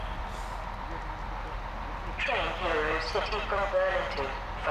Poznan, main train station, platform - announcements in the cold
delayed trains announcements. hum of a resting train engine in the distance
Poznań, Poland, 15 November 2012